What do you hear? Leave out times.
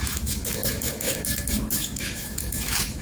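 Small metal parts of an aluminium TPMS valve stem handled in the fingers: a fast run of faint clicks and ticks as the hex nut is worked along the threaded shank.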